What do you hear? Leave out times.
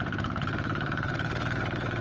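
Single-cylinder diesel engine of a two-wheel walking tractor (Kubota ZT155 type) chugging under load while hauling a loaded trailer through deep mud. Its pitch rises and falls as the throttle changes, and its tone shifts abruptly several times.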